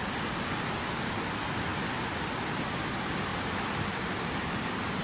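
Steady rush of a fast whitewater mountain river pouring over rocks, an even hiss with no breaks or changes.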